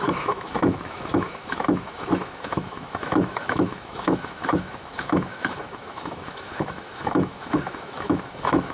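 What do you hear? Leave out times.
Canoe paddles, held by bungee cords on the front of a canoe that is being carried over a portage, slapping against the hull as it is carried.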